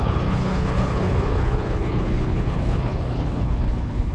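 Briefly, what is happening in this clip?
City street traffic heard from a moving bicycle, under a steady low rumble of wind on the microphone.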